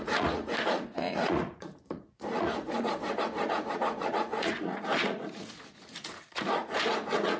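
Clear plastic carrier sheet of a rub-on furniture transfer rustling and crackling as it is handled, rubbed and peeled back from the painted panel, in irregular bouts with short pauses.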